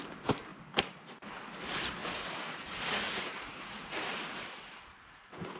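A tent being pitched: two sharp clicks about half a second in, then rustling swishes of tent fabric, about one a second.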